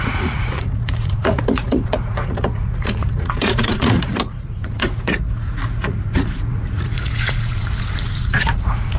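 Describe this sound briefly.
Plastic buckets and lids knocked and handled while liquid paver sealer is poured into a bucket, with many short clicks and knocks and a steady low hum underneath.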